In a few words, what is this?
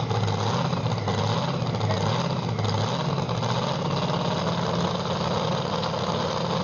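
tractor engine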